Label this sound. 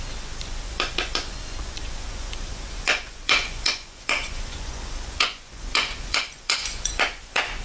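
knife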